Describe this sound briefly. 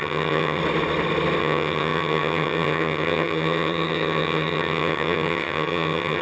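Parallax ELEV-8 quadcopter's brushless motors and propellers running with a steady, even drone, close to the microphone of a camera mounted on the craft as it flies low.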